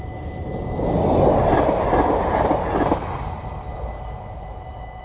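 A Stadler GTW electric multiple unit passes over a level crossing. Its noise swells over about a second, peaks with a few wheel clacks, then fades within a couple of seconds. The crossing's warning bells ring steadily throughout.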